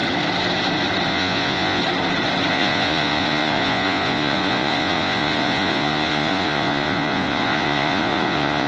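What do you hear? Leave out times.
Kubota combine harvester running steadily while harvesting rice, a continuous, even engine and machinery drone with no change in speed.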